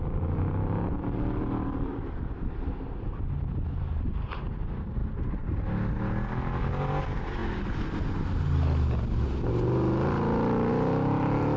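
Ford Mustang GT's 5.0 Coyote V8 driven hard through an autocross course, its engine pitch rising and falling again and again as it accelerates and lifts between cones.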